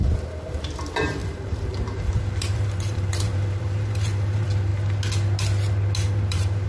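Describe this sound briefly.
A metal spatula and spoon scraping and clinking against an aluminium wok as a dry, sticky mix of fried anchovies and peanuts in chili paste is stirred, in irregular clicks and scrapes.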